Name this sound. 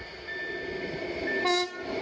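crossing bell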